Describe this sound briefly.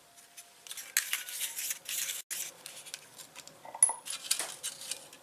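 Miniature aluminium foil loaf pans being greased with a pastry brush: bristles scraping inside the thin foil pan and the foil crinkling, in two longer spells, with a few light clicks of the pans being handled.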